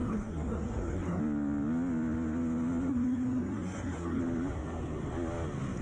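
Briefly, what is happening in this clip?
Freshly rebuilt 2012 KTM 250 XC-F dirt bike's single-cylinder four-stroke engine under riding load, revving up and easing off several times as the throttle is worked.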